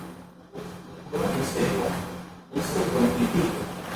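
A man smoking a cigar: soft puffs and breathy exhales of smoke in two stretches after about a second of quiet, over a steady low hum.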